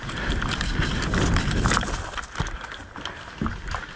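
Rustling and irregular clicks and knocks of a player on the move with airsoft gear, with no steady rhythm.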